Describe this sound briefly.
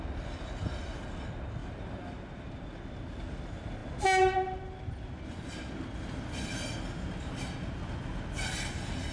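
Class 50 diesel locomotive arriving.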